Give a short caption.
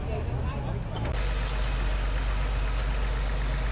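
Banger-racing car engines running in the pits, with voices around.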